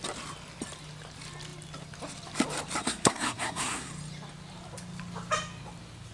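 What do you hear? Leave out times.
Large knife cutting through a raw sea fish's flesh and bones on a wooden chopping board: scraping and slicing with scattered sharp taps as the blade strikes the board.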